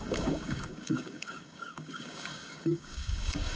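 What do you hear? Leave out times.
Water knocking and slapping against a small boat's hull on open sea.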